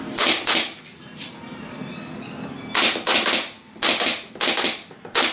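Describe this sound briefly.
Pneumatic nail gun firing about a dozen sharp shots in irregular groups, driving nails into pallet-wood boards on a door panel.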